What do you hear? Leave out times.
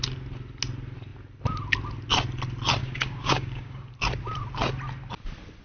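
A person chewing a mouthful of stir-fried goat offal close to the microphone: irregular wet mouth clicks and crunches.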